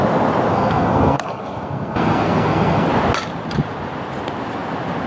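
Two sharp smacks of a softball during a fielding drill, about two seconds apart, over a steady outdoor rush of background noise, with a softer knock shortly after the second smack.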